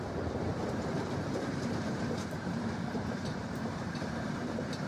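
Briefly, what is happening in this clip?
Class 86 steam tank locomotive 86 333 approaching and passing with a train of passenger coaches, growing steadily louder.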